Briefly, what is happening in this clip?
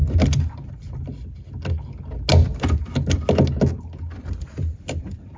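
Scattered metallic clicks, clinks and knocks as locking pliers grip and work a hose clamp on a coolant reservoir hose.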